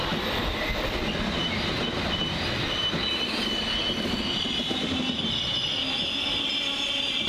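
Trains running through a station on curved track: the steady rumble of passing railcars, with steel wheels squealing high and growing stronger in the second half. The sound changes abruptly about half a second before the end.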